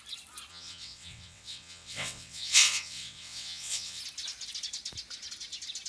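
Birds chirping faintly in the background, with two brief sharp noises about two and three seconds in, the second the loudest.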